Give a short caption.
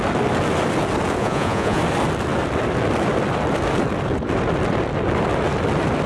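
Steady rush of wind on the microphone from travelling along a road, with the vehicle's running noise mixed in underneath.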